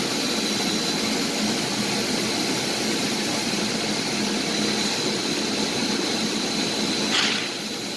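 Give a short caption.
Steady mechanical hum and hiss of running machinery with a thin high whine.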